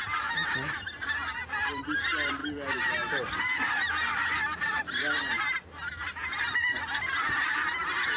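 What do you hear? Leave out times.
A large flock of pink-footed geese calling overhead, many voices overlapping into one unbroken chorus.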